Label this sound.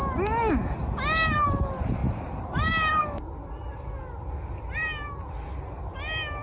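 cat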